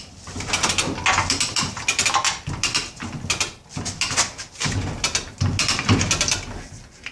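Yale 3/4-ton chain hoist being worked by hand to lift an outboard powerhead: ratchet clicks and chain rattling in several bursts with short pauses.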